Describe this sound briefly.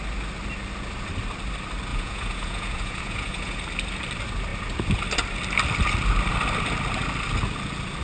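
Aluminium rescue boat moving slowly through floodwater: a faint, steady low rumble with light water and wind noise.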